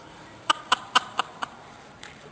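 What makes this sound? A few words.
human voice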